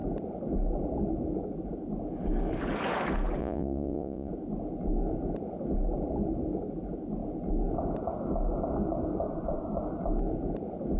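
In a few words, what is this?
soundtrack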